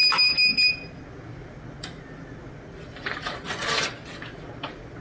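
Heat press timer alarm beeping rapidly in a high tone to signal that the press time is up; it cuts off about a second in. Faint paper rustling and small knocks follow as the press is opened and the transfer paper is handled, a little louder around three to four seconds in.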